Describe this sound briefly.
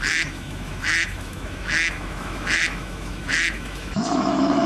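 Pigs grunting at a feeding trough.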